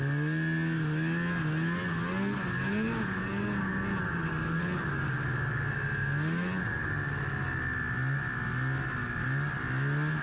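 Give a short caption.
Ski-Doo Summit snowmobile engine running under the rider's throttle, its pitch rising and falling with a steady high whine on top.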